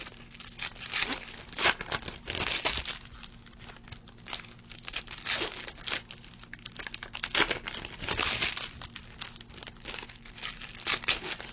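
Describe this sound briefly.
Foil wrappers of 2015-16 Panini Prizm basketball card packs crinkling and tearing as the packs are ripped open and the cards pulled out, in repeated irregular bursts.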